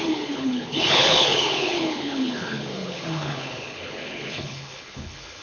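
Electric balloon pump running, inflating a large foil balloon: its whirring whine twice jumps up and then sags slowly lower in pitch, growing gradually quieter.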